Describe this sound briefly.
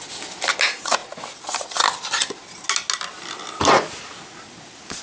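Irregular clicks, knocks and clatter of hard plastic and metal parts being handled on a table.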